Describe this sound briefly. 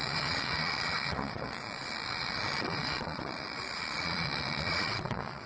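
Distant aerial fireworks shells bursting: booms in quick, irregular succession, some in clusters, over a steady low rumble.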